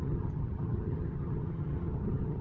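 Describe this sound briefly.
Steady low road and tyre rumble inside an electric Tesla's cabin while it cruises at highway speed, with no engine note.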